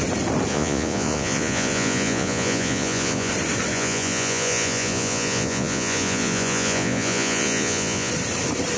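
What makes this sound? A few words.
freight train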